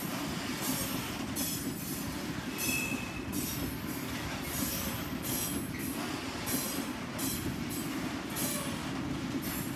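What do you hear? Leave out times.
A freight train passing over a level crossing: the locomotive goes by first.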